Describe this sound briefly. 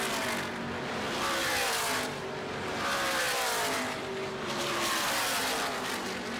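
NASCAR Truck Series race trucks' V8 engines at full throttle, very loud, passing in a continuous stream, each one's pitch falling as it goes by.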